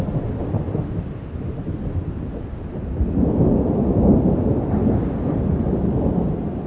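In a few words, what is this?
thunder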